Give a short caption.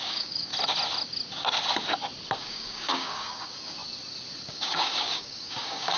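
A long straightedge scraping over wet concrete in repeated rasping sweeps, with a few sharp knocks. Behind it runs a steady insect chorus with short pulsing trills.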